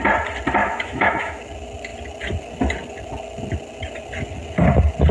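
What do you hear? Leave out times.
Kitchen food-preparation noise: irregular taps, clicks and knocks of utensils and food being handled on a counter.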